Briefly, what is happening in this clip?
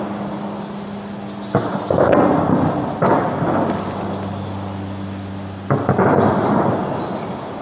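Distant explosions and gunfire: a string of heavy booms, each with a long rumbling echo.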